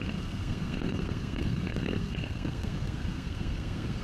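Poly maul striking a metal leather-tooling stamp into tooling leather: a run of irregular sharp taps, thickest about one and two seconds in.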